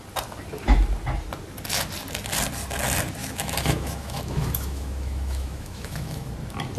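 Knife and fork cutting through the baked crust and filling of a slice of pie on a plate: scraping and tearing, with a few short clicks of metal against the plate.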